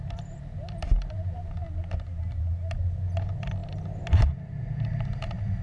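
Wind buffeting the microphone of a selfie-stick camera during a tandem paraglider flight: a heavy, uneven low rumble with a faint steady whistle. Scattered sharp clicks and knocks sound over it, with two louder thumps, one about a second in and a stronger one about three-quarters of the way through.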